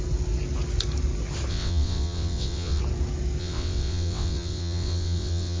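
Steady low rumble of room noise with a faint constant hum, broken by one sharp click about half a second in and a few faint taps.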